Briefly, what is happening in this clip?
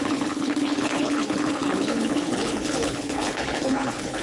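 Steady rushing of running water.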